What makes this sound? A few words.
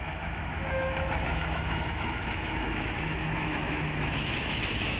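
freight train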